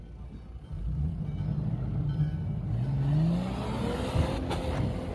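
Off-road 4x4's engine revving hard under load on a steep dirt climb. It gets louder about half a second in, and its pitch rises for about two seconds. A hiss of spinning tyres throwing dirt comes near the peak.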